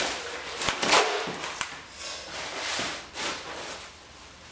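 Paper and plastic wrapping rustling as it is pulled out of a polystyrene shipping box, with a few sharp knocks about a second in.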